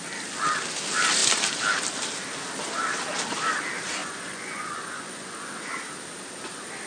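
Birds giving short, repeated calls from the trees along the canal, with a brief rustling hiss about a second in. A faint steady high-pitched tone runs underneath.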